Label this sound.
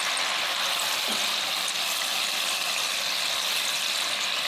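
deep frying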